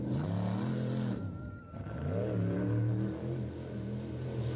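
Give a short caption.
Monster truck engines racing at full throttle, revving hard, their pitch climbing and falling again several times.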